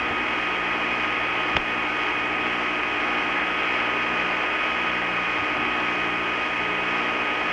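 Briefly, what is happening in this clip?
Steady hiss and hum with faint steady tones, broken by a handful of sharp clicks.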